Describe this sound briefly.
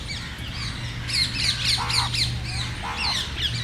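A flock of rose-ringed parakeets chattering without a break: many short, shrill calls overlapping.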